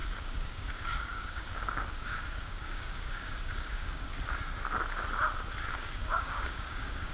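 Inline skate wheels rolling and hissing on wet asphalt, with a swish that comes back every second or so with the skating strokes, under a steady low wind rumble on the action camera's microphone.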